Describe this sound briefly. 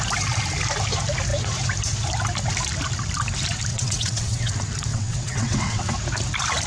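Water splashing and sloshing as macaques swim in a pool, with small splashes throughout.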